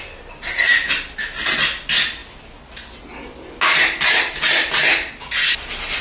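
Hand scraping and rubbing strokes along a bathtub's edge where the old caulk has been cut out. A run of quick rasping strokes, a pause, a second run, then a steadier continuous rub near the end.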